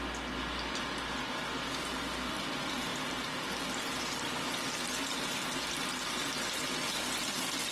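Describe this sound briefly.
Flour-coated chicken wings deep-frying in hot oil in a steel pot: a steady bubbling sizzle that grows a little louder and more crackly as more wings are dropped in.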